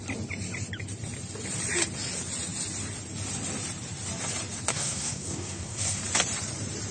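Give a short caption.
Clear plastic wrapping on a pack of bed linen crinkling and rustling as it is handled and torn open, in irregular crackles. A steady low hum runs underneath.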